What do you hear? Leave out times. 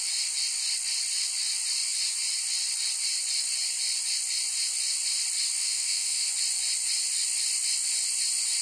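A steady, high-pitched insect chorus, a dense shrill with a fine rapid pulse that never lets up.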